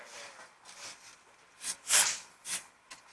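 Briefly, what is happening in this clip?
Shovels scraping into a pile of sand and tipping loads into a wheelbarrow: a series of short scrapes with pauses between them, with faint voices in the background.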